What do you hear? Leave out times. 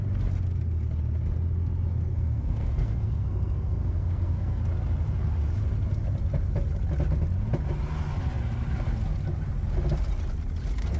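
Off-road vehicle engine running steadily under way, the revs rising and falling briefly a few times.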